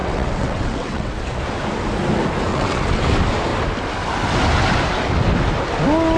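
Sea waves washing and breaking over a flat rocky shore, with wind buffeting the microphone; the wash swells about four and a half seconds in.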